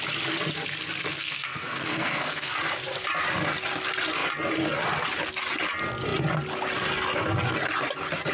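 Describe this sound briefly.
Water pouring from a metal vessel into a large aluminium cooking pot of hot fried masala paste, splashing as a ladle stirs it into a curry gravy.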